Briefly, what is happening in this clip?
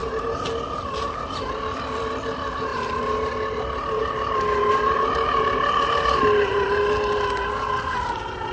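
Whine of an RC crawler's Hobbywing Fusion 1800kv brushless motor and drivetrain as it creeps along.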